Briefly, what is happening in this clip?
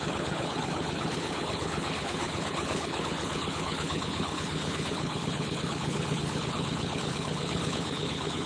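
Horizontal single-cylinder diesel engine, about 24–27 hp, running steadily with an even, fast beat while driving a flat-die wood pellet mill.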